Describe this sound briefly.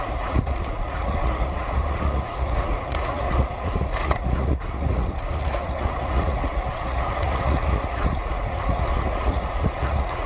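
Steady wind rush and road noise on a bicycle-mounted camera's microphone while riding at speed in a bicycle race pack.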